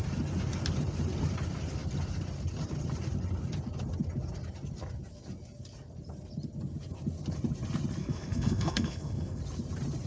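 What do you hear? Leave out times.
Car moving at low speed, heard from inside the cabin.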